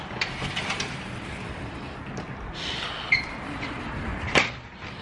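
A sliding door being opened to step outside, with several clicks and knocks; the sharpest, loudest knock comes near the end.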